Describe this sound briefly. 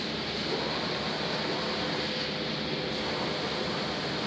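Steady rushing noise of an automatic door spraying machine running, with a faint steady tone under it.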